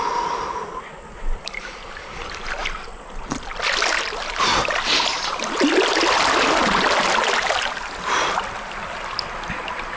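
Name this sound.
water splashing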